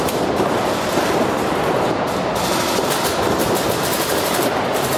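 Several paintball markers firing rapid strings of shots at once, a dense crackle of shots that thickens about halfway through.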